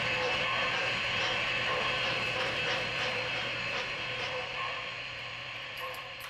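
O-gauge three-rail model freight train rolling past: a steady rattling rumble of wheels on the track with regular clicks, about two a second, over a steady low hum, fading out gradually.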